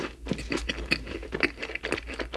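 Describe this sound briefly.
Close-miked mukbang eating sounds.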